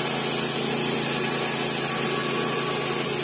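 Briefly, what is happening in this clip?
7 hp gas engine of a Woodland Mills HM122 bandsaw mill running steadily while the band blade saws through sycamore.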